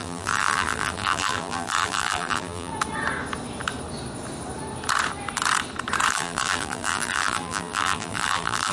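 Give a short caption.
Plastic 3x3 Rubik's Cube being turned by hand: quick runs of clicking, scraping layer turns in bursts.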